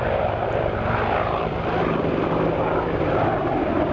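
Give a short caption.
AH-64 Apache attack helicopter in flight: rotor and twin turbine engines.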